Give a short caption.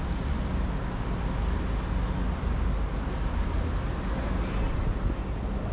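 Steady city traffic noise from cars and buses on a busy street, a continuous low rumble.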